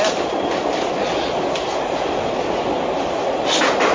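A subway car running, heard from inside the car as a steady rumble and rattle, with a few short rasping noises, the loudest near the end.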